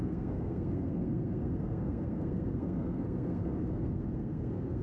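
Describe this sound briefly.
Airbus A319 cabin noise during the landing rollout.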